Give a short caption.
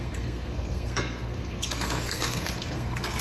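Light clicks and crackles at a dinner table: a single click.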